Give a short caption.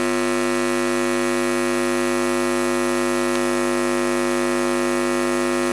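Steady electrical mains hum, a buzz made of many steady tones that never changes.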